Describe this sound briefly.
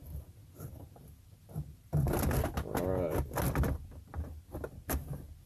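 Hummer H3's plastic fan shroud and fan clutch assembly being wiggled out past the radiator: repeated knocks, clunks and scraping.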